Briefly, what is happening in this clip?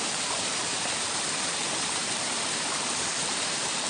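Rocky mountain stream rushing over boulders: a steady, even rush of water.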